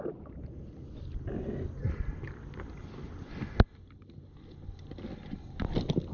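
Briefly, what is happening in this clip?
River water splashing and sloshing against a small inflatable float as it is moved through shallow water, with a few sharp knocks.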